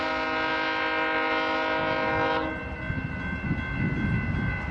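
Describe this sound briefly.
Diesel locomotive air horn sounding a chord in a series of seven blasts, mostly long, the last four going long, long, short, long: the grade-crossing warning signal. A steady low rumble of the train runs under it.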